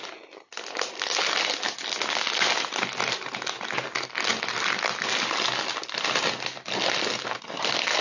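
Clear plastic packaging crinkling and rustling as a rolled canvas in its plastic sleeve is handled and unwrapped, starting about half a second in.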